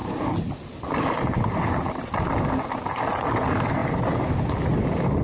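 Wind rushing over the action camera's microphone during a mountain-bike descent, mixed with the crunch of tyres on a gravel trail and small rattles from the bike, getting louder toward the end.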